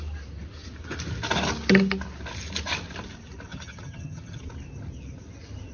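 A plastic PVC drain pipe is handled and set down on concrete. There is scraping and rattling, and a hollow knock about two seconds in with a short low ring, then a few light clicks. Faint bird chirps follow.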